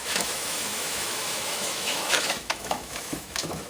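Cardboard box and a padded fabric carrying case rubbing and scraping as the case is pulled out: a steady rustling scrape for about two seconds, then a few sharp knocks and rustles, dying away near the end.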